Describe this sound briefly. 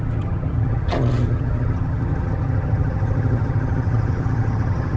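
Hyundai mini excavator's diesel engine running steadily while the hydraulics work the bucket and the rewelded thumb on a log, with several sharp knocks of the attachments against the wood.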